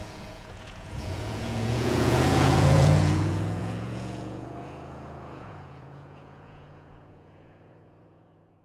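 Pickup truck engine running, revving up to a peak about three seconds in and settling back down, then fading out.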